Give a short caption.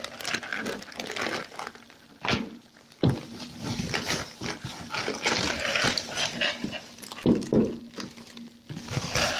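Handling noise of unpacking: a mesh drawstring bag and paper or plastic wrapping rustling and crinkling around a plastic full-face snorkel mask, in irregular bursts with a few knocks of the mask's plastic shell.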